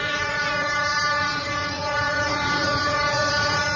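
Bangladesh Railway diesel locomotive's air horn blowing one long, steady blast that starts suddenly, over the low rumble of the approaching train.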